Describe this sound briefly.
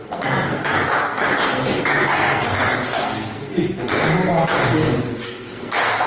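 Table tennis rallies: the ball clicking sharply on the table and off the players' paddles in quick, irregular succession.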